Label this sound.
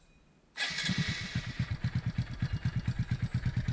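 motorcycle engine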